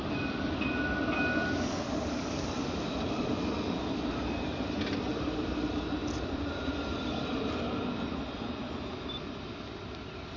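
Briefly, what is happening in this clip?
Two coupled trams running past on grass-covered track, one pushing the broken-down other.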